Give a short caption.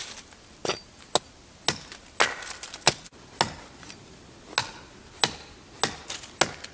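Small 600 g Urnieta forest axe chopping into a wooden blank braced on a stump, hewing it flat into a board.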